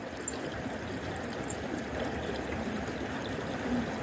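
Steady rush of water flowing along a concrete irrigation channel.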